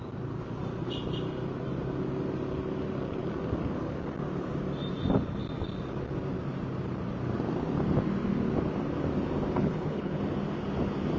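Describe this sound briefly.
Motor vehicle engine running steadily amid road traffic, with a few short high beeps and scattered knocks.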